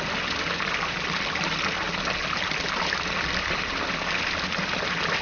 Fontaine place de la république
Sarreguemines
Place de la république